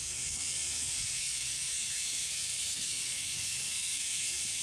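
Steady hiss of compressed air being fed into a heavy truck tire whose bead has not yet sealed on the rim, air escaping around the bead.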